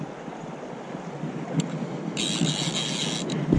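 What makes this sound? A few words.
fly reel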